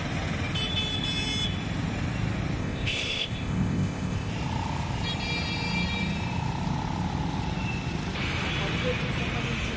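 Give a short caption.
Busy street traffic: the engines of cars, auto-rickshaws and motorcycles running.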